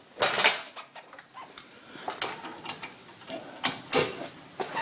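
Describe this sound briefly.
Sharp metallic clicks and knocks of tools being handled against the brake caliper.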